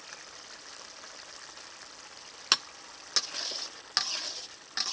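Thickened shrimp bhuna gravy sizzling softly in a metal karai as it cooks down near the end of cooking. About two and a half seconds in, a spatula taps the pan and then stirs the curry in three short scraping, sizzling strokes.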